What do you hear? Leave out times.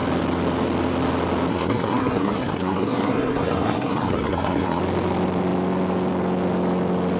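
Single-engine propeller airplane's piston engine and propeller running steadily, heard from inside the cockpit: a constant drone whose pitch shifts slightly a few times.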